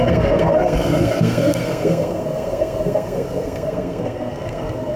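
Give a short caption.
Underwater ambience heard through a diving camera's housing.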